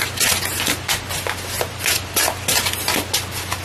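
A tarot deck being shuffled by hand: a quick, irregular run of short card clicks and snaps as the cards slide against one another.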